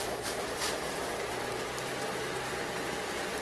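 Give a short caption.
Garden-hose spray nozzle spraying water onto the underside of a car hood, a steady hiss of spray and water splashing on painted metal and plastic sheeting.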